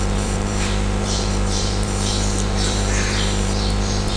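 Steady electrical mains hum with a low buzz and faint hiss.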